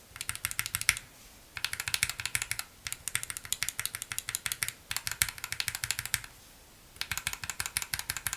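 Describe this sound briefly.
Keycaps on Gateron optical switches wobbled rapidly by hand, giving about ten short bursts of quick, high-pitched rattly clicking. The rattle is play in a switch housing that sits loose in the plate; a switch film fitted under the housing tightens it and cuts the rattle.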